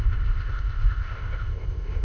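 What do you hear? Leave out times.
Wind rumbling on the microphone, with several hissing swishes of skis sliding over snow.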